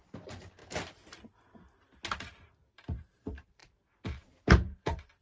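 A string of short, irregular taps and knocks, about nine of them, the loudest a little before the end.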